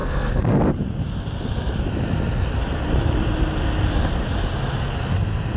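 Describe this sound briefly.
Wind on the microphone and road and traffic noise from riding a Onewheel XR electric board along a street with cars.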